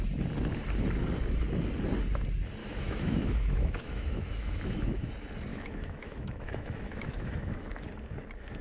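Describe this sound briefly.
Wind rushing over a mountain bike's action-camera microphone as the bike rides dirt singletrack, with the tyres rolling and the bike clicking and rattling over rough ground.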